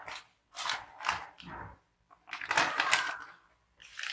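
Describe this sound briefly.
Short crunching and rustling handling noises, five or six in all.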